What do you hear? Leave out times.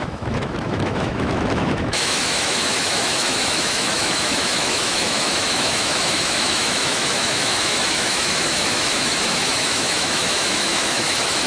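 Jet engines of an F/A-18 Super Hornet running at high power on a carrier deck.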